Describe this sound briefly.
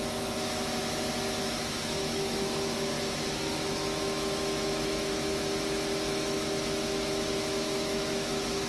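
Atta (wheat flour) mill plant running: a loud, continuous machinery drone with several steady hum tones, from its motors, grinder and elevator working together.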